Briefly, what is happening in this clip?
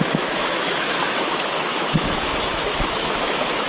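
Shallow river current rushing steadily over a stony riffle.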